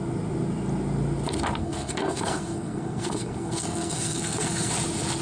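Bubble wrap crinkling and rustling as a wrapped radio is handled, with a few sharp crackles in the middle and a softer rustle near the end.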